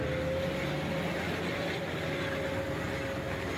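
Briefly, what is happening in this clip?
Tractor diesel engines running hard under load, a steady heavy drone with a held whine.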